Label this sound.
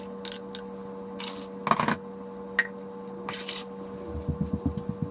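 blender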